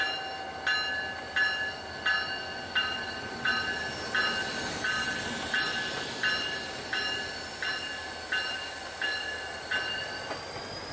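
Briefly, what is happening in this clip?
New England Central diesel freight train passing slowly: the locomotive's engine grows louder as it approaches and goes by.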